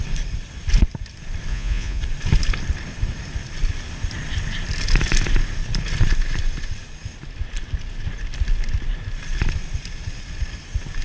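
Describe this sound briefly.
Mountain bike descending a rough dirt singletrack at speed: a steady low rumble from the tyres and the ride, broken by frequent sharp knocks and rattles as the bike hits bumps.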